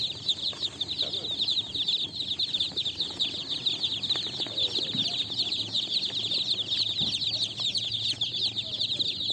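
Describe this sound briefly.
Dense, continuous high-pitched peeping of a crowd of chicken chicks, many quick falling peeps overlapping without a break.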